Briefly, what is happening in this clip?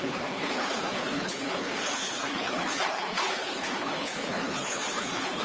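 Horizontal flow wrap packaging machine running, giving a steady, loud mechanical clatter.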